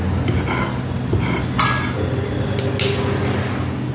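Metal ladle clinking against a glass mixing bowl while scooping cake batter: a few light clinks, two clearer ones near the middle, over a steady low hum.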